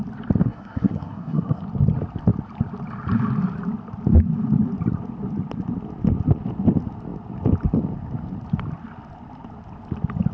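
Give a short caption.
Muffled water noise heard from a camera held underwater while snorkeling: a low rushing and gurgling of moving water, with irregular knocks and pops.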